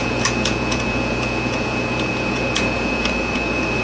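A few light, spaced-out clicks of keys on a backlit computer keyboard being pressed, the clearest near three seconds in, over a steady faint high whine and low hum.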